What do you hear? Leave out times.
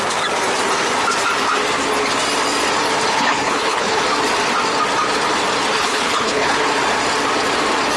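Tractor driving along with its engine running and a steady, dense mechanical rattle and clatter of gears and linkages.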